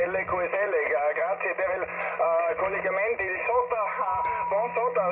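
Another amateur station's voice coming in over a portable QRP HF transceiver, thin and band-limited through the radio's small speaker, over a steady hum. A steady whistling tone sits under the voice for the last couple of seconds.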